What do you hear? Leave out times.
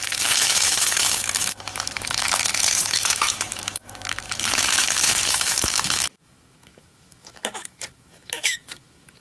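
Hands squeezing and kneading slime.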